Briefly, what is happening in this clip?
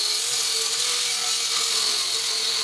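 Corded angle grinder with a cut-off wheel cutting through a 3/16-inch steel bracket: a steady motor whine under a continuous high hiss of the wheel on steel, the pitch wavering slightly under load.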